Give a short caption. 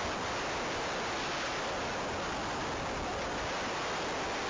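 Steady loud rush of wind and water spray on a camera mounted low on a sailing catamaran's hull as the boat moves fast through choppy water.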